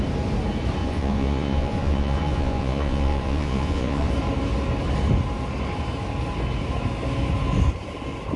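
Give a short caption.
Escalator machinery running.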